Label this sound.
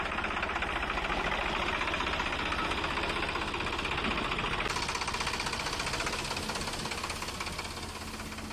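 tractor engine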